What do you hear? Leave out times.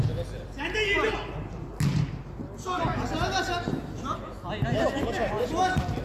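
A football kicked on an artificial-turf pitch: three sharp thuds of the ball.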